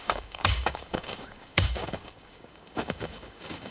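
Axe chopping into a log: two heavy chops a little over a second apart in the first two seconds, then a few lighter knocks.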